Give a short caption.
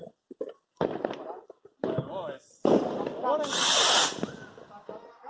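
Fireworks going off.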